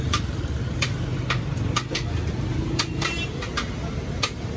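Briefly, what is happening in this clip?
Steady traffic rumble from a busy road.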